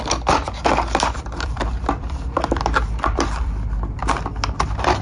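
Clear plastic blister pack handled in the hands, crinkling with many small irregular clicks.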